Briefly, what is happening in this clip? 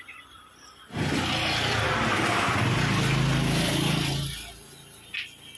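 A motor vehicle passing on the road.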